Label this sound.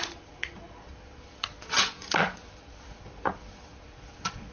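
candy bar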